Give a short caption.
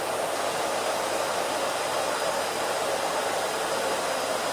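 Miele C3 canister vacuum cleaner switched on with a click.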